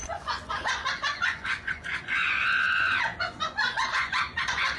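High-pitched voice in quick, choppy laughing or squealing bursts, with one drawn-out high squeal a little past two seconds in.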